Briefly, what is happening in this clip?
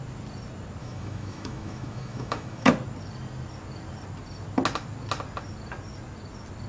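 Boot crimp pliers squeezing a metal band clamp onto a steering-rack dust boot: a handful of sharp metal clicks.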